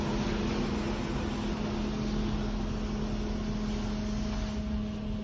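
Kone lift car travelling downward: a steady hum with a constant low tone.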